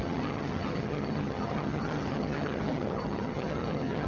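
Hitachi moving walkway running, a steady mechanical rumble with scattered faint clicks.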